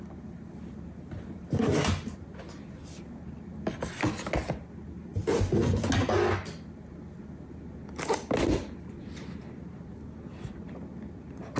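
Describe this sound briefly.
Cardboard product boxes being handled on a table: a series of separate thunks as boxes are picked up and set down.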